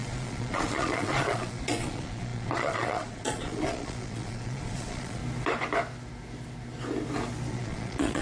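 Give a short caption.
A spoon scraping and clinking against a stainless steel pan as cooked rice is stirred and turned over with egg masala.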